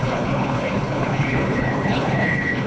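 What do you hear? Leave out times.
New York City subway train standing at the platform with its doors open, giving off a steady hum and rumble from its equipment.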